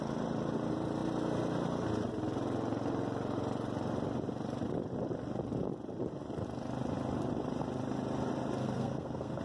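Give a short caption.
Four-wheeler (ATV) engine running steadily while riding, a continuous motor drone.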